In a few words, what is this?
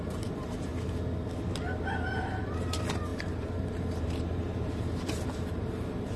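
rooster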